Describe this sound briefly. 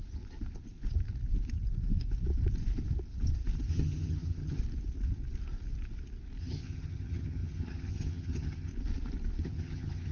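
Mountain bike being ridden over rough trail, heard through a bike- or body-mounted action camera: an uneven low rumble with scattered knocks and clatter from the bike over the ground.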